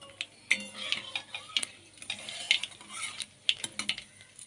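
Flat metal spatula stirring, scraping and clicking against a metal kadai while a tempering of dried red chillies and nigella seeds sizzles in hot oil. The sound cuts off suddenly near the end.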